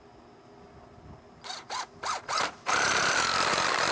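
Cordless drill running against the concrete sill while fastening with Tapcon masonry screws: a few short bursts about halfway in, then a steady run of about a second near the end that stops abruptly.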